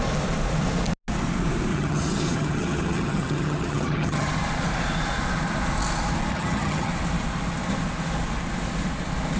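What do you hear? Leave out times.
Steady engine and tyre noise heard inside a vehicle's cabin at highway speed.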